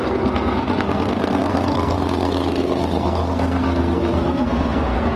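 Winged sprint car's engine running as the car rolls slowly past on the track.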